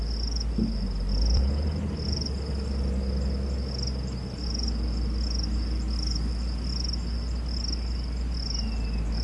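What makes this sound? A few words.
insect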